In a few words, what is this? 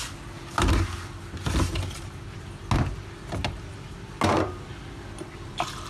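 water tap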